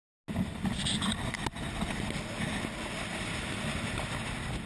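Small outboard-powered boat running at speed: steady engine and water noise with wind on the microphone, cutting in abruptly about half a second in, with a few knocks near the start, one of them sharp and loud.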